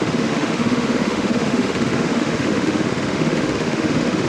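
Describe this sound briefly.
UH-60 Black Hawk helicopter on the ground with its twin turboshaft engines running and its main and tail rotors turning: a loud, steady, rapid beating of the rotor blades over engine noise.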